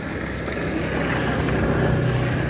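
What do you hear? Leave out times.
A motor engine passing nearby.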